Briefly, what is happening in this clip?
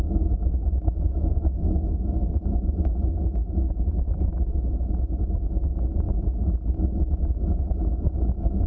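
Steady low rumble of a bicycle rolling along a trail, tyre noise mixed with wind on the microphone.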